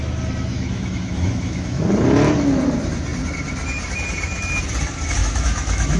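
1970s Buick coupe's engine idling steadily, then revved up and let back down twice, about two seconds in and again near the end.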